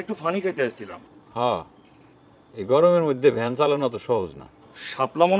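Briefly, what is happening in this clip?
Crickets chirring in a steady, continuous high-pitched drone, heard under men's speech.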